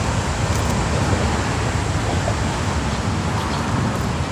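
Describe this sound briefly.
Steady city road traffic noise, a continuous low rumble and hiss.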